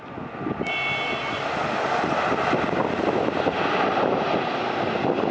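Bombardier Q400 turboprop's Pratt & Whitney PW150A engines and propellers running loudly as the airliner rolls out on the runway after landing, with wind on the microphone. A brief high whine comes in about half a second in.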